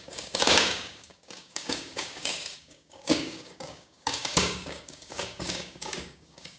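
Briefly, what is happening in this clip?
A pointed metal tool tapping and knocking on glazed ceramic floor tiles in a long series of irregular knocks. The floor is being sounded for hollow spots where the tiles have come loose from the bed beneath.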